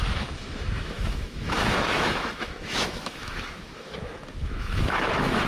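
Wind rushing over the microphone during a downhill ski run, a steady low rumble. Over it, hiss swells up about one and a half seconds in and again near the end, as the skis turn and scrape the snow.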